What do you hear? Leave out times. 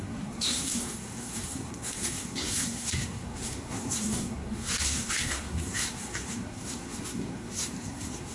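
Dry nori and plastic cling film rustling and crinkling under the hands as a rice sandwich is folded and wrapped tight. The sound is soft.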